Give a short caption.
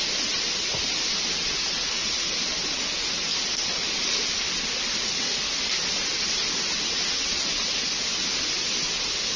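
Steady wash of running water in a small stream.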